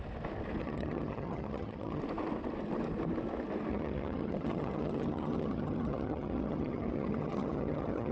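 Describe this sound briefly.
Wind rushing over the camera microphone as an electric mountain bike is ridden, with the rumble of the tyres on the track and scattered clicks and rattles from the bike. The rush rises and falls in strength.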